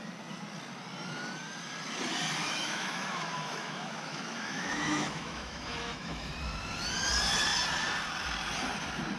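Electric RC cars, including an Associated SR7, running laps, their brushless motors whining up and down in pitch as they accelerate and slow through the turns. Wind buffets the microphone from about five seconds in.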